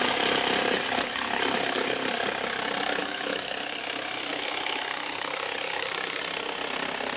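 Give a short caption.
Bosch PST 900 PEL corded jigsaw cutting through a wooden board, its blade chattering steadily in the wood.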